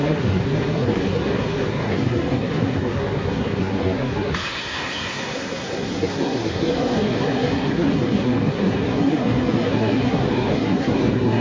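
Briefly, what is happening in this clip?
CFL Serie 2000 electric multiple unit running on the rails.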